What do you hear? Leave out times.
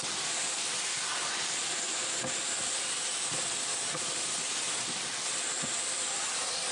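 Garden hose spray nozzle hissing steadily as the water jet hits slabs of pork belly and a plastic table, washing the curing salt off. A few sharp taps stand out now and then.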